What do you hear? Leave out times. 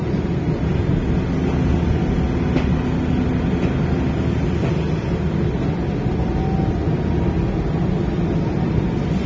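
A heavy engine running steadily at a constant speed, a dense low rumble with a faint steady hum in it.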